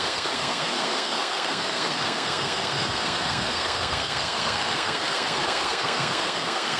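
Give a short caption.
Heavy rain pouring down in a steady, dense downpour.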